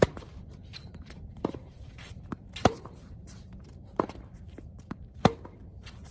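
Tennis rally on a hard court: the ball is struck back and forth, six sharp racket pops about every 1.3 seconds, the near player's hits loud and the far player's fainter. Softer ticks of the ball bouncing fall between the hits.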